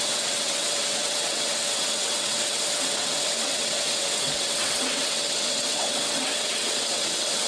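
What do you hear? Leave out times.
Engine-assembly-line machinery running: a loud steady hiss over a constant hum.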